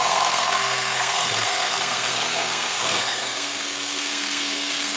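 Corded jigsaw running and cutting through a thick wooden slab: a steady motor hum with the noise of the reciprocating blade chewing through the wood.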